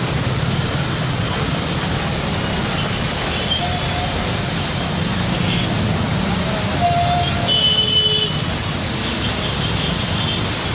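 Large fountain's water cascading over the basin rim and splashing steadily into the pool, with street traffic behind it.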